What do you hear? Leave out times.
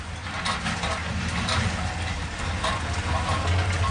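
Heavy diesel engine of an excavator running steadily under load.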